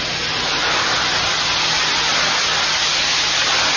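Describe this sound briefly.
Ready-mix concrete truck running at the open bay door while concrete comes down its chute: a loud, steady rushing noise over a low, even engine hum. It starts abruptly and holds for the whole stretch.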